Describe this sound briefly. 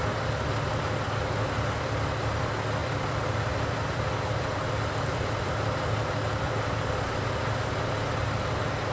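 A JR Central KiHa 85 series diesel railcar idling at a standstill, its Cummins diesel engines giving a steady low drone.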